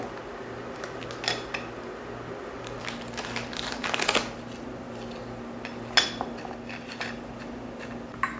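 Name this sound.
snack packet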